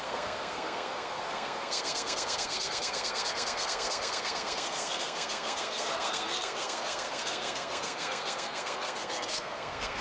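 Sandpaper on a wooden holder being rubbed by hand along a carved wooden spoon: quick back-and-forth scratchy strokes. They pause for the first two seconds, then go on steadily until shortly before the end.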